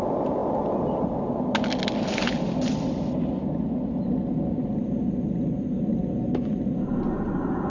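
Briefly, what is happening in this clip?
Two sharp knocks in a quiet stretch.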